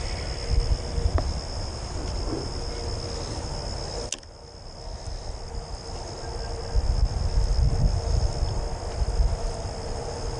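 Insects chirring in a steady, high, even drone, with one sharp click about four seconds in and low rumbling on the microphone off and on.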